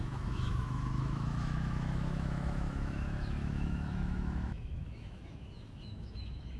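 Motorcycle engine running with a steady low hum, cutting off abruptly a little under four and a half seconds in; faint bird chirps follow.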